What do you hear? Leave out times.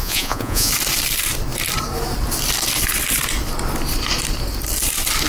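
Irregular rustling and crinkling of paper pages as a Bible is leafed through to find a verse.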